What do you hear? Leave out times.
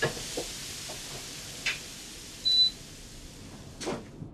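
Scattered sharp clicks and knocks of a door and cupboards being handled.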